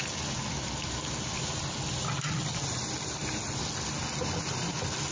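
Pomfret fish pieces shallow-frying in hot oil in a pan, a steady sizzle, with a wooden spatula moving them and knocking lightly against the pan, the sharpest knock about two seconds in.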